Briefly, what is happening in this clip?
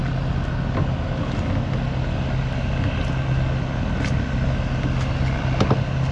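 Small boat engine running steadily with a low drone, with scattered knocks.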